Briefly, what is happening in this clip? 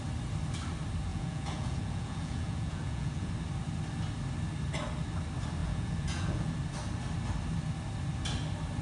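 Busy commercial kitchen: a steady low rumble of machinery with about ten sharp metallic clinks at irregular moments, as utensils strike steel pots and bowls, a few of them ringing briefly.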